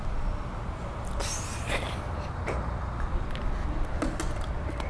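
Steady low outdoor rumble on a clip-on microphone, with a brief rustle about one and a half seconds in and several sharp clicks later on.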